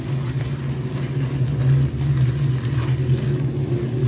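Masala frying in oil in a wok while it is stirred with a silicone spatula, a soft sizzle with light scrapes, over a steady low hum.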